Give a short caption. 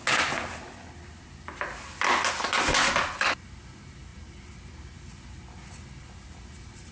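Plastic bag of flour crinkling and rustling in irregular bursts as it is handled, opened and emptied into a glass mixing bowl, with a low steady hum under the first part.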